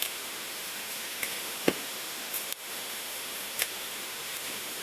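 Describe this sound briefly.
Scattered small clicks, taps and rustles of high-top boots being unfastened and pulled off by hand, over a steady faint hiss.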